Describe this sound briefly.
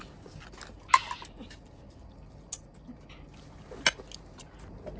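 Tableware clinking as food is dished out: a serving spoon tapping and scraping in a glass bowl and small bowls knocking together, in a few sharp clicks.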